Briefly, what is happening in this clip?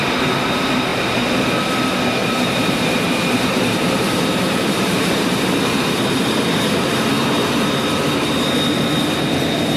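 F-35B Lightning II's Pratt & Whitney F135 turbofan engine running with a steady roar and a high, steady turbine whine.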